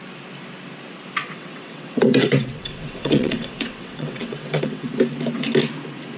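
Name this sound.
handling noise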